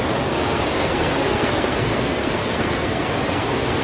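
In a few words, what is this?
stream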